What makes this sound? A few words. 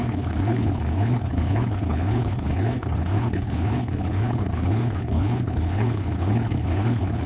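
dragster engine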